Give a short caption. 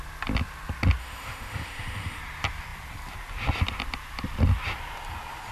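Metal climbing hardware clinking and rope rustling as a tree climber handles his rope system, with irregular knocks and clicks.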